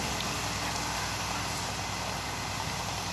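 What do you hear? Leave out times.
Diesel engine of a pneumatic-tyred road roller running steadily as it rolls over freshly laid stone chippings, slowly fading as the roller moves away.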